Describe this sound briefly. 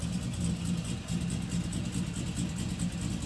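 2001 Corvette Z06's LS6 V8 idling steadily, a low, even exhaust note.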